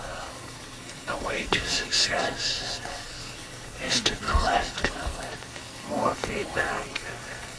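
Soft whispered voice-over over a steady rain recording, with a low steady isochronic tone underneath.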